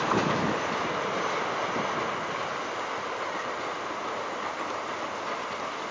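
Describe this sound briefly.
Soviet L-class 2-10-0 steam locomotive L-3297 running on the track.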